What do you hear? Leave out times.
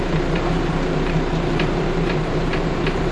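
Steady hum of a 1999 Carver 504 motor yacht's engines under way, heard from inside the enclosed helm.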